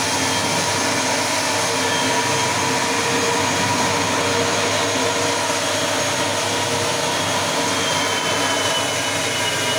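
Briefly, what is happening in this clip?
Electric marble floor grinding and polishing machine running steadily on a stone floor, a constant machine noise with a steady whine of several held tones.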